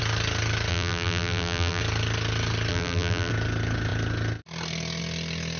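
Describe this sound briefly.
Fishing boat's engine running loud and steady under way at sea.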